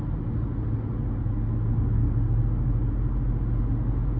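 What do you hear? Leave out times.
Car driving on the road.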